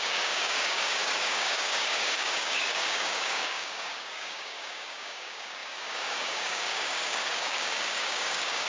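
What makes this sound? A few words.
insect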